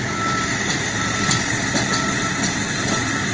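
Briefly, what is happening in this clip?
Backup alarm of a heavy tie-hauling flatbed truck, beeping in an even rhythm as the loaded truck reverses, over its engine running.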